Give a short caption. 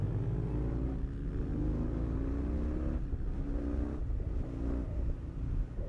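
Husqvarna Nuda 900's parallel-twin engine heard from the rider's seat, its pitch rising and falling repeatedly as the bike speeds up and slows between bends. A heavy low rumble of wind over the microphone runs underneath.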